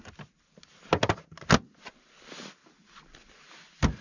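Gear being put back into a hard plastic storage tote and the tote closed up: a few sharp knocks a little over a second in, another soon after, then a short rustle.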